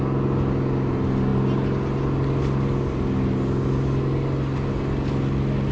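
An engine running at a steady speed: a loud, even, low hum with a clear pitch that holds unchanged throughout.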